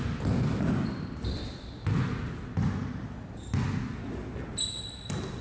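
Basketball being dribbled on a hardwood gym floor: about ten uneven bounces that echo in the hall. From about four and a half seconds in, sneakers squeak on the court with a thin high note.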